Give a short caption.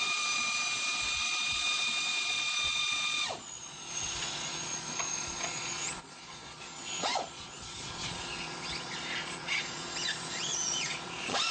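Pneumatic air ratchet running on the nuts of a car's front strut top mount, with a steady high whine. It stops and restarts several times, with short clicks at each stop and start.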